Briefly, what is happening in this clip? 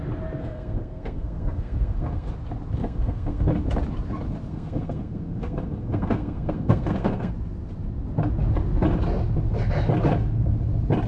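Alpine coaster sled running downhill on its twin steel tube rails: a steady rolling rumble of the wheels with repeated sharp clacks.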